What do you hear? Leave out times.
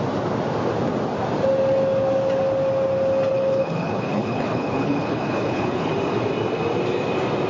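Alstom AS-02 metro train heard from inside, its running gear rumbling throughout.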